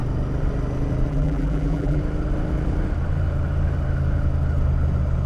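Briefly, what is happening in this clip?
Royal Enfield Interceptor 650's parallel-twin engine running steadily at cruising speed, heard from the bike itself with wind and road noise.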